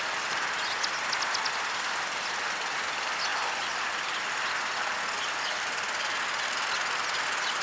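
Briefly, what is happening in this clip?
Short, high chirps and ticks from Indian silverbills (white-throated munias) calling as they forage in a flock. The calls are scattered.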